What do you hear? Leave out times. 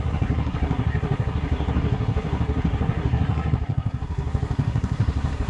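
Small boat's engine running steadily, a continuous even chugging.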